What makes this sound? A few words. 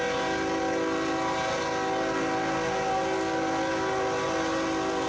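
train horn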